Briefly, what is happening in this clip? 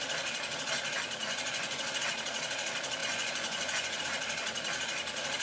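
Film projector running: a steady, fast mechanical clatter of the film being pulled through the gate, unchanging throughout.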